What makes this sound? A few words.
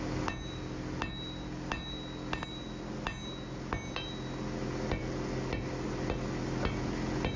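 hammer on anvil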